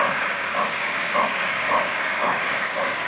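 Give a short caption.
Two steam locomotives, an MZA 1700 and a green Mikado, double-heading a train and working steadily towards the listener.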